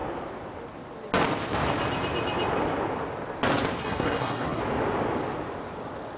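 Aerial firework shells bursting: two sharp booms, about one and a half seconds in and about three and a half seconds in, each followed by a long rolling echo that dies away slowly. A quick run of small crackles follows the first boom.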